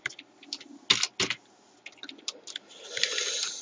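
Scattered keystrokes on a computer keyboard: a dozen or so separate taps with pauses between them. A soft breathy hiss comes near the end.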